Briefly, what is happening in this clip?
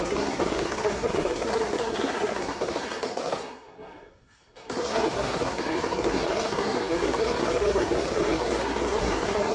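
A motor-driven machine running with a fast, steady rattle.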